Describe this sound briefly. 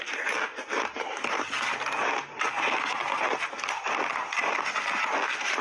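A big mouthful of frozen shaved ice coated in milk powder being bitten and chewed: dense, irregular crunching.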